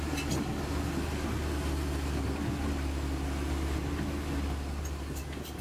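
Komatsu PC130F excavator's diesel engine running steadily as the machine tracks through shallow river water, with a few sharp clanks near the end as the sound fades.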